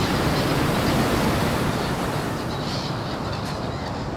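Outdoor ambience of a steady rush of wind, with faint bird calls in the first half; the wind eases a little partway through.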